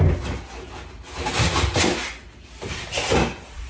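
Packing being pulled out of a cardboard box and handled: two sharp knocks at the start, then several swells of scraping and rubbing.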